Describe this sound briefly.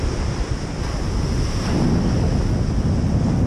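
Ocean surf breaking and foaming wash rushing around in the shallows, with wind buffeting the microphone.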